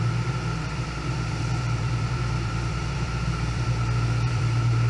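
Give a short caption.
Standing-wave surf machine: water rushing over the ride surface, driven by its pumps, with a steady deep hum beneath.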